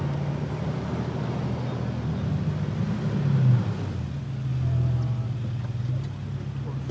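Engines of SUVs, among them an Isuzu, driving slowly past one after another on a dirt track: a low running hum that swells and rises in pitch about three and a half seconds in as the next vehicle comes by.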